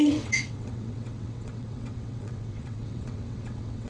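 A clock ticking faintly and steadily in a quiet room over a low, even hum. It follows a short, sharp voice sound right at the start.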